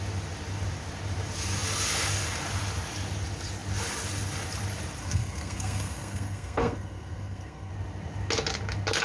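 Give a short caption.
Sea snail shells clicking and clattering against each other and the wok as they are stirred with a wooden spatula in simmering sauce, over a steady low hum.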